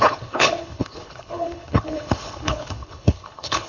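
Sharp knocks and rubbing right at the phone's microphone as the animals press against it, the loudest knock a little past three seconds in. Between the knocks come a few short, soft sounds of steady pitch, like quiet hums or calls.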